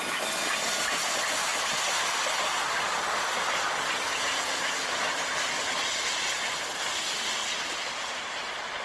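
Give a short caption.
Durango & Silverton K-28 2-8-2 steam locomotive #473 running light, hissing steam as it approaches.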